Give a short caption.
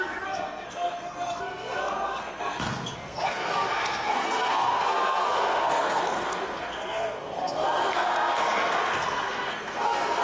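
Volleyball rally in an arena: a few sharp thumps of the ball being struck.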